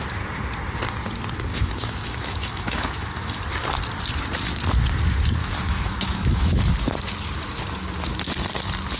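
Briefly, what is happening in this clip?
Footsteps crunching through dry grass and loose stony ground, with scattered crackles and rustles.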